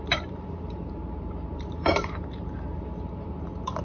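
Metal fork clinking against a plate while twirling noodles: a few short clicks, the loudest a sharp clink about halfway through.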